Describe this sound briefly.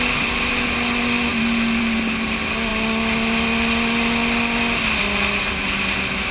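Sport motorcycle engine under way.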